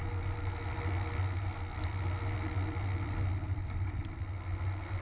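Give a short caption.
Wind and road rumble on a bicycle-mounted camera's microphone as the bike rolls along a paved road.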